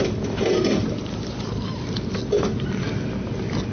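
Several short metallic clinks and knocks, most in the first second and another about two and a half seconds in: a snowblower wheel being turned and worked on its axle shaft to line up the pin holes.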